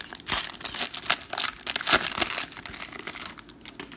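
Foil wrapper of a Panini Prizm football card pack being torn open and crinkled by hand, a dense crackle that stops just before the end.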